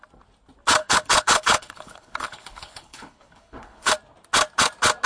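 Airsoft rifle firing close to the microphone in quick strings of sharp cracks. There are about five rapid shots a second in, a single shot around four seconds, and another string of about five near the end, about five shots a second.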